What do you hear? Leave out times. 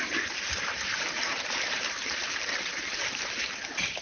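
Water from a garden hose gushing and splashing into a large metal stockpot.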